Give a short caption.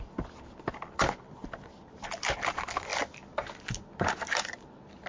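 A cardboard trading-card box and its wrapped card packs being torn open and handled by hand.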